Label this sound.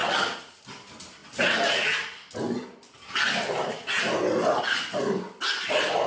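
dog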